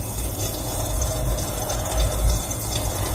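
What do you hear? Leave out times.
Eggs frying in a pan with tomato and onion, giving a faint, steady sizzle with an occasional faint pop.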